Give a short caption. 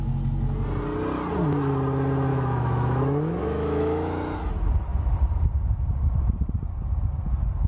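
Dodge Hellcat Redeye's supercharged V8 running.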